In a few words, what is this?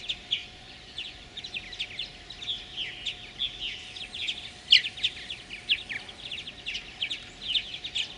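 purple martin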